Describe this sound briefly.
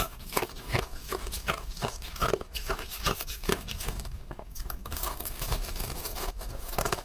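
Crushed ice being chewed, close to a lapel microphone: a rapid, unbroken run of crisp crunches.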